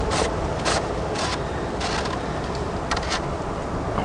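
Short plastic scraping and handling noises, about five or six brief scrapes spread over a few seconds, as the PVC potato cannon's back-end cap is fitted onto the combustion chamber.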